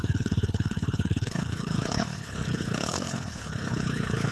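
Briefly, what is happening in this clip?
SYM T2 motorcycle engine running through its stock silencer, which has been packed with steel pipe inserts and a steel pot scrubber to quieten it. It idles steadily.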